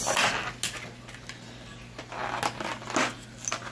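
Scattered small clicks and taps of nail-supply items being handled, the sharpest a little over three seconds in, over a faint steady low hum.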